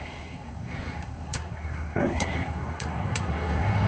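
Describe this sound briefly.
Irregular clicks from the numbered combination wheels of a metal clutch lock being turned by hand, stiff because the bar is held under tension, over a low steady hum.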